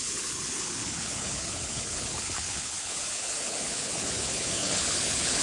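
Steady rushing noise of a powerful waterfall's falling water, growing slightly louder toward the end.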